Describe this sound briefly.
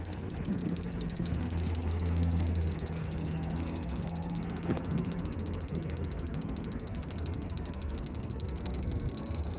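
A loud chorus of singing insects.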